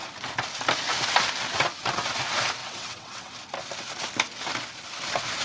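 Plastic bag crinkling and rustling as it is handled, with many sharp little crackles.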